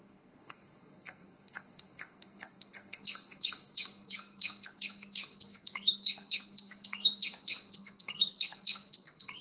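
Male Java sparrow singing: faint clicks that build, about two and a half seconds in, into a loud, quick series of chirps and bell-like notes, roughly three a second.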